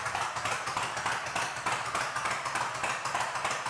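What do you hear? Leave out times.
Honda VTX 1300C V-twin engine running, a steady rapid pulsing exhaust beat.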